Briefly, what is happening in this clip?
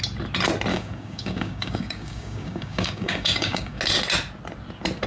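Stainless steel transom wheel bracket handled during a test fit.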